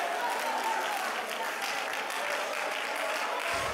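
A congregation praying and reading a verse aloud, many voices blended into a faint murmur, with scattered hand claps throughout.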